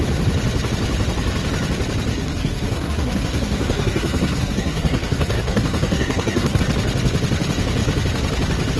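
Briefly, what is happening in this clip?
Boeing CH-47 Chinook tandem-rotor helicopter running on the ground with its rotors turning: a loud, steady, rapid chop of the blades.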